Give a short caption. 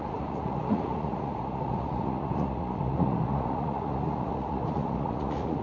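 Running noise of a locomotive-hauled sleeper coach heard from inside: a steady low rumble of wheels on rails with a few faint knocks.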